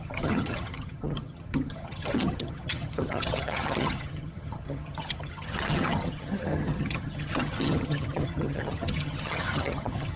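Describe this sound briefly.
Wind buffeting the microphone and water slapping against the hull of a drifting fishing boat, in irregular gusts and splashes over a low rumble.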